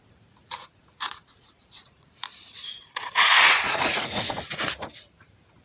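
Sheets of crayon-drawn paper being handled and shifted: a few light crinkles, then a louder rustle of paper lasting about two seconds from about three seconds in.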